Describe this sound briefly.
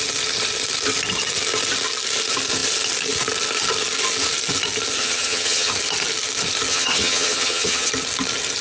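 Sliced onions sizzling loudly in hot oil in a steel pot, stirred with a metal spoon that clicks and scrapes against the pot.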